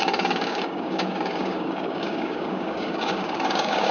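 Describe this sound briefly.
Forge blower whirring steadily as it forces air into a burning coal forge fire.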